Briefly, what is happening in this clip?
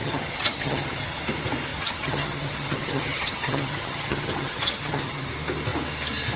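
Automatic two-nozzle piston-pump bottle filling and capping machine running.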